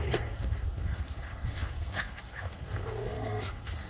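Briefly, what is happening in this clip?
A dog's sounds, with a few short clicks.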